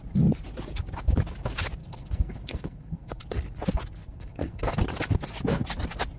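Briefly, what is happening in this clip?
Corrugated plastic sheet being handled and cut with a utility knife: irregular scraping, clicks and knocks.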